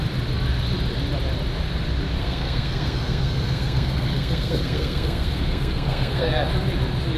Beigan Airport, Lienchiang County - In the airport lobby
In the airport lobby